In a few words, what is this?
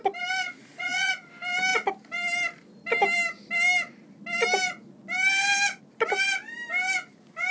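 goshawk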